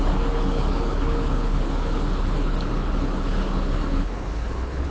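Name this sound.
bus engine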